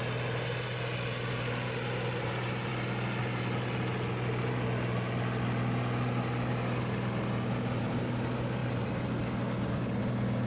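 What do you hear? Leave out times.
International 5288 tractor's turbocharged six-cylinder diesel running steadily under load while pulling a six-bottom moldboard plow, a continuous drone.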